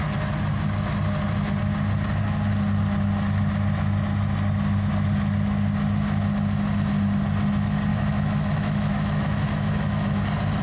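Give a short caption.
New Holland 2100 self-propelled forage harvester running under load as it chops sorghum.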